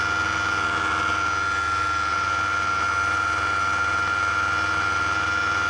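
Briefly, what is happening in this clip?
Paramotor engine and propeller running steadily in flight.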